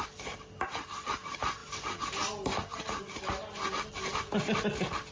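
Spice paste of coriander and garlic being ground in a Javanese cobek mortar with an ulekan pestle: irregular scraping and grinding strokes with small knocks of the pestle against the mortar. A brief pitched sound comes about four and a half seconds in.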